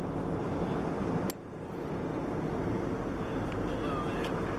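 Steady cabin noise inside an Airbus A320-232 airliner in flight, a dense low rumble of engines and airflow. It drops briefly with a click about one and a half seconds in, then carries on, with a few faint clicks near the end.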